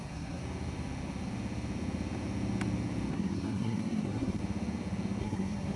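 Twin radial engines of a Lockheed Lodestar droning as the plane approaches low with gear down, growing louder about two and a half seconds in.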